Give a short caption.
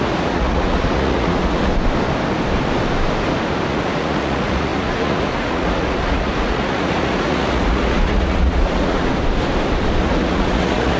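Choppy sea and surf washing steadily.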